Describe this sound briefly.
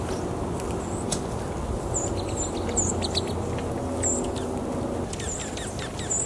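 Dark-eyed juncos foraging on snow give short, very high chip notes, scattered singly and in quick clusters.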